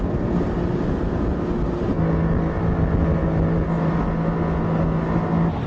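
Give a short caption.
Motorboat engine running at a steady speed.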